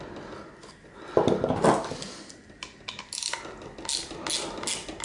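Small ratcheting screwdriver backing a screw out of a plastic game cartridge casing. A brief scrape of handling comes about one and a half seconds in, then a run of sharp ratchet clicks, about three a second, through the second half.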